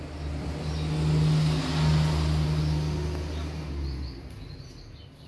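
A motor vehicle driving past: a low engine hum under a rush of noise that swells to its loudest about two seconds in, then fades away.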